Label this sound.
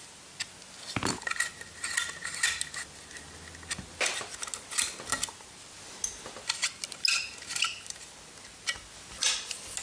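bicycle chainring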